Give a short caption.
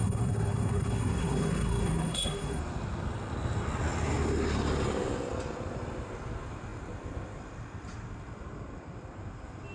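Road traffic passing.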